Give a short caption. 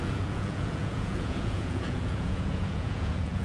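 Steady low mechanical hum with wind rumbling on the microphone, the outdoor background on the deck of a moored yacht.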